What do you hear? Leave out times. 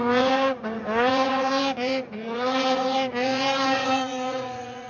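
Ski-Doo 600 RS snowmobile's two-stroke engine held at high, steady revs while the sled skims across open river water, growing louder as it comes closer.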